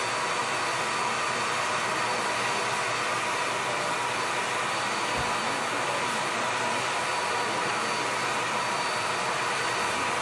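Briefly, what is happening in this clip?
Steam hissing steadily and loudly from a standing 0-6-0 steam locomotive, a constant rushing sound with faint thin tones running through it.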